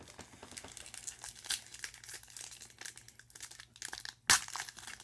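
Foil wrapper of a trading-card pack being handled and torn open: a run of small crinkles and crackles, a loud sharp crack a little under four and a half seconds in, then a burst of crinkling as the wrapper is pulled apart.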